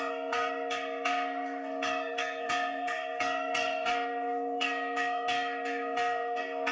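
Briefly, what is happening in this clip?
Large church bell struck by its clapper, pulled by hand on a rope, ringing the tercera llamada, the third and last call before Mass.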